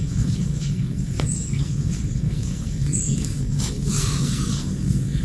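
Steady low background hum with a few faint soft rustles, and two brief high chirps about one and a half and three seconds in.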